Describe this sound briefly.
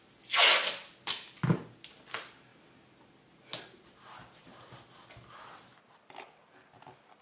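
Hands handling painter's tape and circuit boards on a mat: scattered rubbing and light taps and clicks.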